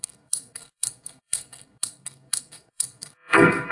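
Sharp, high clicks from a glucometer kit used as a percussion beat, about four a second with every other click louder. Near the end the full, louder beat of the track comes in.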